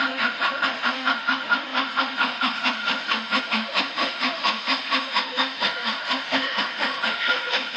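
Norfolk and Western J class 611, a 4-8-4 steam locomotive, working under power as it approaches: a steady, even exhaust chuff about four times a second over hissing steam.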